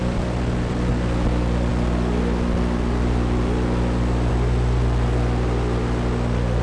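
1/10 scale RC monster truck driving, its motor whine rising and falling with speed over a loud steady hum, picked up by the camera on board.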